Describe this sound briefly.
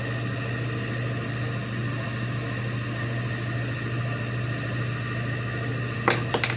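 Steady hum of woodshop machine motors running with no wood being cut.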